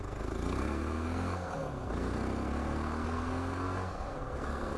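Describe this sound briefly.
Honda XR650L's single-cylinder four-stroke engine running under way.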